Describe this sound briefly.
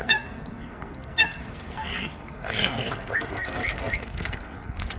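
Mute swans feeding at close range, giving short high calls.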